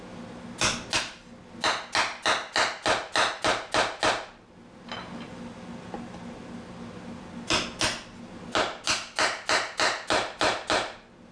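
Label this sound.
hammer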